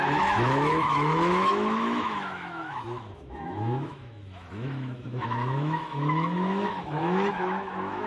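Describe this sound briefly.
A car doing donuts.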